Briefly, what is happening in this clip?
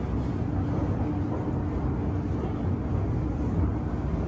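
MTR M-Train electric multiple unit running through an underground tunnel, heard on board: a steady rumble of wheels on rail with a low, even motor hum.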